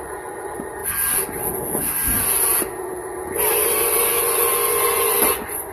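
Small electric motors and plastic gearing of a toy RC forklift whining in spurts as it is driven. The whine starts about half a second in, pauses briefly, then comes back louder, with a few light clicks.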